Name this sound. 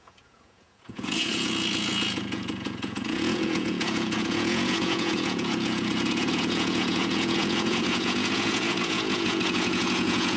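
engine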